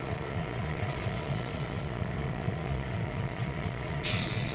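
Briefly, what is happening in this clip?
Two coupled diesel locomotives with no train behind them, their engines running with a steady low rumble.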